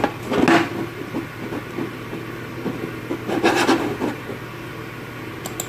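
A sharp click a little under a second in, then soft rubbing and scraping, and two faint ticks later on: mouse clicks and hand handling noise close to the microphone, over a low room hum.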